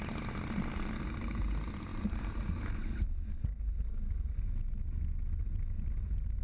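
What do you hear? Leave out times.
Motorcycle engines running as the bikes roll along at low speed, heard from a camera mounted on one of them: a steady low rumble.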